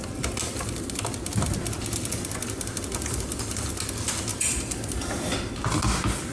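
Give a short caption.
Dry pancake mix being shaken from the plastic liner bag of its cardboard box into a plastic bowl: a run of small crinkling ticks and taps from the bag and box.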